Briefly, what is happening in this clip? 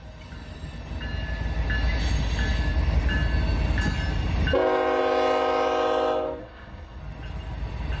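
Air horn of a CSX diesel locomotive sounding four blasts in the long, long, short, long pattern of a grade crossing signal.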